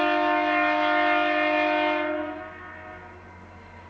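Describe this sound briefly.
Air horn of VIA Rail F40PH-2 locomotive 6434 sounding five blasts of mixed length, long and short, with the last the longest: the warning for a level crossing. A low diesel rumble is heard before the first blast.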